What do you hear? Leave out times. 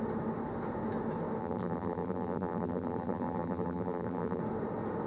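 Train running steadily along the track: a continuous, even rumble with a held hum underneath.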